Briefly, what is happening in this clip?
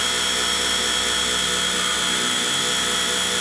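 CNC milling machine spindle running with an end mill cutting a pocket into a steel bar, a steady high whine throughout.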